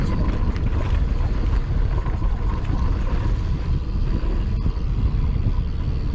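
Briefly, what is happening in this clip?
Mountain bike riding down a dirt trail: heavy wind rumble on the camera microphone over tyres rolling on dirt, with rattles and clicks from the bike.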